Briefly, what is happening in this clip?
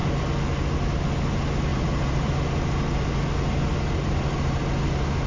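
Helicopter in flight: a steady, loud engine and rotor drone, a constant low hum over a wide wash of noise.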